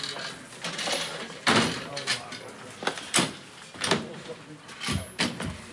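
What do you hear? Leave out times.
Irregular knocks and clatters of a podium and folding table being lifted and moved on a stage, over a low murmur of people talking in the room.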